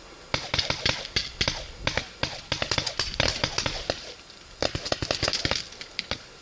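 Paintball markers firing, three bursts of rapid pops with scattered single shots between them. A short cry with falling pitch right at the start.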